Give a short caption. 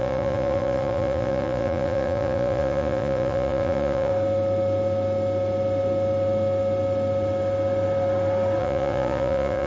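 Reishauer RZ 362A gear grinding machine running: a steady whine over a low hum.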